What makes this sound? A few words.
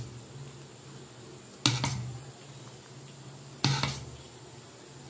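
spoon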